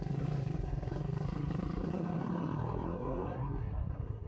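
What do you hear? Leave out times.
Small motorcycle engine revving up and down unevenly, the uneven throttle of a first-time rider learning the clutch and throttle.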